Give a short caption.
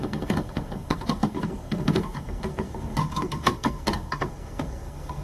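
Bottle of fuel system cleaner glugging as it drains upended through a funnel into a car's fuel filler.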